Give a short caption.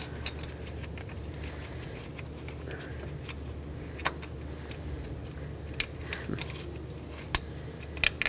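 Scattered small metal clicks and clinks of bolts being started by hand into a transmission bracket.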